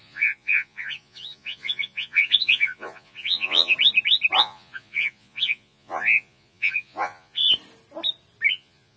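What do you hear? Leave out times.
Red-whiskered bulbul calling over and over: quick runs of short, chirpy whistled notes.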